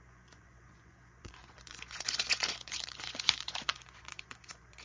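Foil Pokémon booster-pack wrapper crinkling and tearing as it is worked open by hand. It starts about one and a half seconds in, is densest for a couple of seconds, then trails off into a few light crackles.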